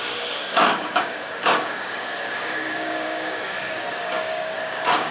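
Fiber laser marking machine running with a steady mechanical hum and a few faint tones, broken by several sharp clicks.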